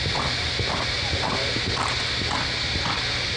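Hoofbeats of a horse walking on arena dirt, about two a second, over a steady low hum.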